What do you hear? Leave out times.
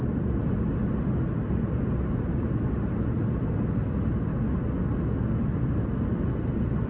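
Steady, loud in-flight cabin rumble inside a Boeing 737 MAX 8: its CFM LEAP-1B engines and the airflow over the fuselage, heard from a window seat over the wing.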